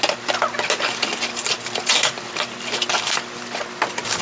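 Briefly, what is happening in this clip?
Bubble wrap and plastic packaging crinkling and rustling under hands, with many small sharp crackles.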